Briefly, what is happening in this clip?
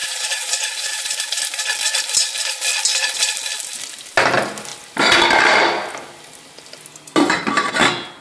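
Popcorn kernels poured into a stainless steel saucepan of hot oil.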